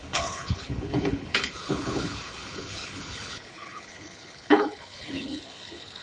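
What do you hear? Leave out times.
Metal ladle stirring and scraping soya chunks as they fry in oil in an iron kadhai, with a faint sizzle under a scatter of scrapes and knocks against the pan.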